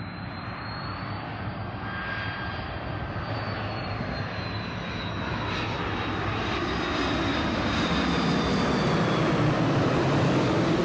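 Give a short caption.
Jet airliner on approach passing low overhead.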